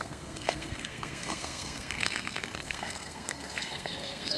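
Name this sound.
bird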